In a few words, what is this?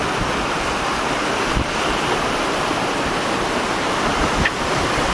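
river rapids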